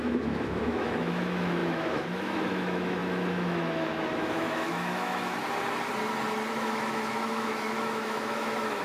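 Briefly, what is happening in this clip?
High-speed countertop blender (FORCM Classic CM-410B) running and puréeing pear, apple and garlic, its motor whine rising and falling as the speed dial is turned.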